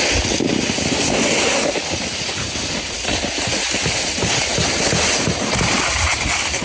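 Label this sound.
wind and snowboard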